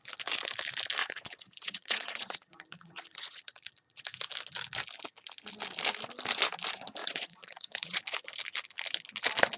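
Foil trading-card pack wrappers crinkling and tearing as they are handled and ripped open by hand. The crackle comes in irregular spells, with short pauses about two and a half and four and a half seconds in.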